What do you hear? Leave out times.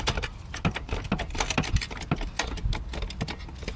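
Hydraulic floor jack being pumped by its long handle, giving irregular metallic clicks and clanks.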